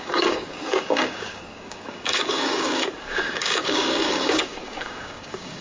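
Desk telephone being used: a few clicks as the handset is lifted, then the dial is turned and whirs back twice, each return lasting a little under a second.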